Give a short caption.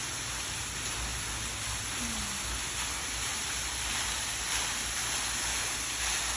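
Water splashing steadily over the basins of a tiered stone fountain: a continuous even rushing hiss.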